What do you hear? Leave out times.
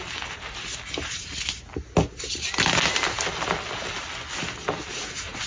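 BSN gym chalk being crushed and crumbled by hand: dry crunching and crackling in irregular bursts.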